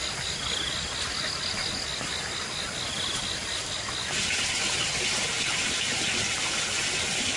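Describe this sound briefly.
Insects chirring steadily with a repeating high chirp.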